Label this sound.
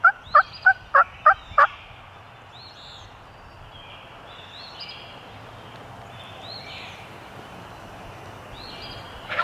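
wild turkey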